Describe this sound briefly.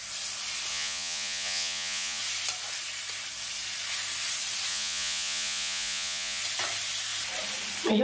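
Pork belly, long beans and onion sizzling steadily in hot oil as they are stir-fried, with a metal spatula giving two sharp clicks against the pan.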